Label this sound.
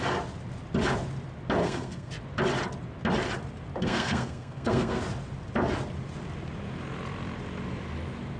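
broom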